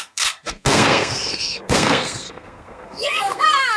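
Double-barreled shotgun fired twice, about a second apart, each blast trailing off in a long echo. Three sharp clicks come just before the first shot.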